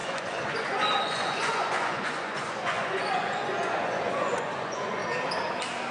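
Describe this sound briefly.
Basketball game sounds echoing in a gym: a ball bouncing on the hardwood court, with voices of players and spectators throughout and a few short, high squeaks.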